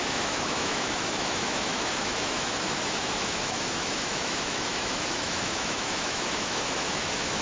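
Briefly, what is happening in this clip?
Whitewater rushing steadily over a bedrock waterfall drop, an even wash of water noise.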